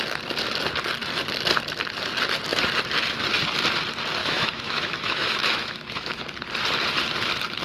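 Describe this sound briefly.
Plastic mailer bag crinkling and rustling as it is cut with scissors and pulled open, with scattered small snips and crackles.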